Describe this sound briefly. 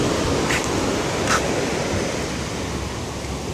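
Ocean surf breaking and washing up a sandy beach.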